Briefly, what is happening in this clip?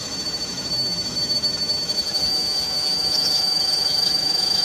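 An EP09 electric locomotive hauling an express passenger train runs into the station and brakes, with a low running hum that falls in pitch as it slows.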